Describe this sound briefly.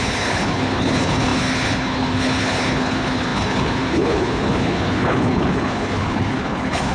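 Roof tile roll forming machine running, its grooved steel rollers pressing painted sheet steel as it feeds through: a steady mechanical noise broken by a handful of sharp clicks and knocks.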